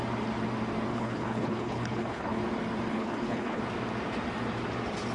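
Steady low machine hum, unchanging throughout, with a faint click a little over one and a half seconds in.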